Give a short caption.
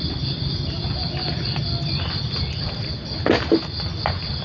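Insects chirring steadily in a high, finely pulsing drone.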